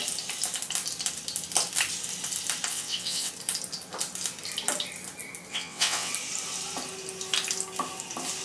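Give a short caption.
Whole spices (bay leaf, cumin seeds and whole garam masala) sizzling and crackling in hot mustard oil in a nonstick kadai, with many small pops. A wooden spatula scrapes and knocks against the pan as they are stirred.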